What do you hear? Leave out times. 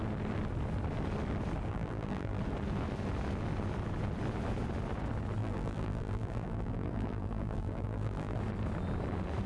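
DJI Phantom 2 quadcopter's four rotors running steadily, a droning hum with wind noise from the propeller wash on the on-board microphone.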